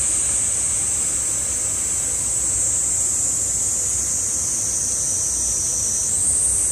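Cicadas singing in a steady high-pitched chorus that shifts a little higher near the end, over a low background rumble, with one brief low thump just after the start.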